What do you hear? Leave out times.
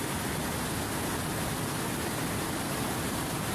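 Mountain river rushing over boulders: a steady, even rush of water.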